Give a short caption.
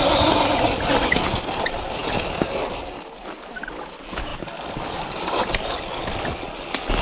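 Sur-Ron electric dirt bike on the move: a steady rush of tyre and wind noise with scattered knocks and rattles and no engine note.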